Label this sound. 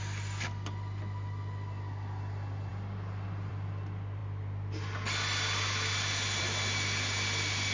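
air wrench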